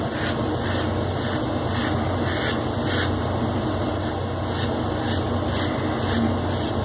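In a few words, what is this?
safety razor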